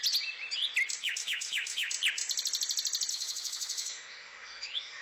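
Common nightingale singing: a run of falling whistled notes, about five a second, then a fast rattling trill of rapidly repeated notes lasting under two seconds. A quieter pause follows before the next phrase begins at the very end.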